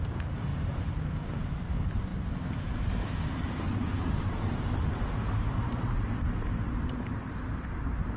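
Downtown street ambience: a steady low rumble of road traffic.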